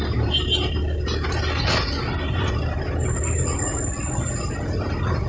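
Cabin noise of a moving vehicle in city traffic: the engine runs with a low steady hum under road noise, with a few brief clattering sounds in the first two seconds. A thin high whine runs for a second or two past the middle.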